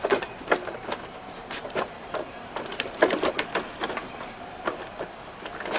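Hard plastic wheels of a toddler's push-along ride-on toy car rolling over wooden deck boards: scattered clicks and knocks at irregular times.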